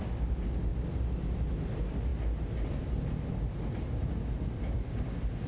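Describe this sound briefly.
SEPTA Silverliner IV electric commuter train running past along the platform.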